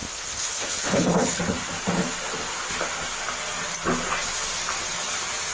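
Goat intestine fry sizzling in an aluminium kadai, with a steel ladle stirring it and scraping and knocking against the pan, most busily about half a second in and again briefly around three and a half seconds in.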